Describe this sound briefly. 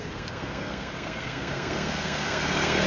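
A motor scooter riding past on a wet road.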